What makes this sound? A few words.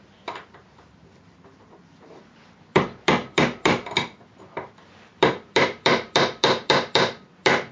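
hand tool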